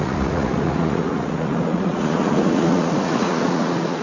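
Small waves breaking and washing up the beach, a steady hiss of surf, with a low rumble underneath that dies away near the end.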